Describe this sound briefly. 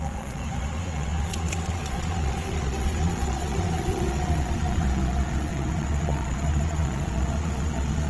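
Steady low rumble of distant traffic.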